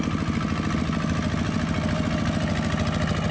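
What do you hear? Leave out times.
Single-cylinder diesel engines of Kubota two-wheel walking tractors running steadily while towing loaded trailers through mud. The pitch rises a little.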